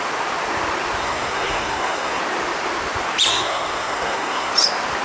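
Outdoor ambience: a steady rushing noise, like a stream or wind in trees, with three short, high bird calls, the first a quick downward chirp a little past halfway and the others near the end.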